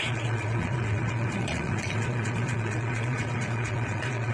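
Small knife cutting into an unripe Indian mango held in the hand: one sharp click just after the start, then a few faint ticks, over a steady low hum.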